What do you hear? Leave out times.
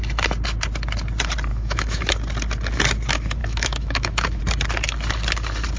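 Origami paper being handled, folded and creased by hand close to the microphone: irregular crinkles and small taps, over a steady low hum.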